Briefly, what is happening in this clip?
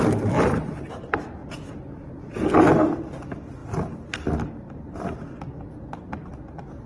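Hard plastic parts of an Amazon Basics dumbbell rack being handled and fitted together: scattered clicks, knocks and scrapes.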